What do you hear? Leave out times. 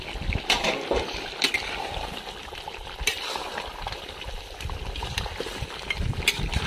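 Chicken and chopped tomato simmering and sizzling in an iron kadhai while a flat spatula stirs them, with irregular scrapes and knocks of the spatula against the pan.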